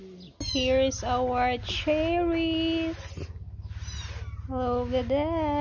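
A woman's voice making drawn-out, sliding 'mmm' sounds through closed lips, long pitched notes up to a second each. From about half a second in there is a steady low hum underneath.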